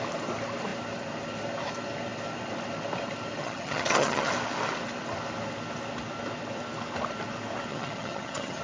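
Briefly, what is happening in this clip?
Dogs swimming and wading in a backyard pool: water splashing and sloshing over a steady hum.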